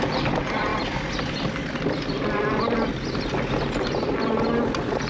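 E-bike riding over a dirt forest trail, with scattered knocks and rattles from the bike jolting over bumps. A short hum comes and goes every couple of seconds.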